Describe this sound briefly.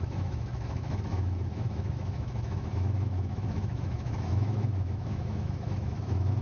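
Supercharged small-block Chevy V8 running at idle after a cold start, heard from inside the cab.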